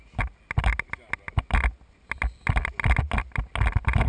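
Rapid, irregular rifle fire from several shooters on a firing line, the shots overlapping in quick clusters of several a second.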